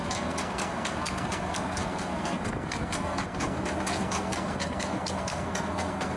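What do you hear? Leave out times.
Hooves of a trotting harness horse striking wet tarmac in a quick, even rhythm, with a steady low vehicle hum beneath.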